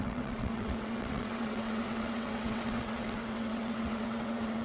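A steady mechanical hum, like an engine running, holding one pitch throughout, with uneven rumble of wind on the microphone.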